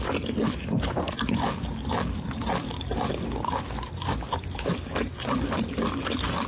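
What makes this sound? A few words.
chewing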